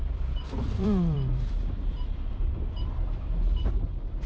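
Thaco coach's engine running with a steady low rumble, while a regular tick sounds a little faster than once a second, the turn-signal relay. About a second in, a short tone slides downward, and there are a few brief hisses.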